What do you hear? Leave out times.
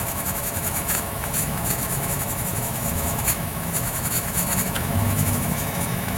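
Graphite pencil scratching faintly on a carved wooden blank in short, repeated drawing strokes.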